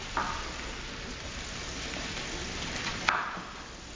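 Steady sizzling hiss of food frying in a kitchen pan, with two light knocks, one near the start and one near the end.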